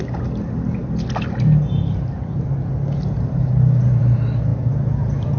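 An engine running steadily with a low hum, with a few faint clicks about half a second and one and a half seconds in.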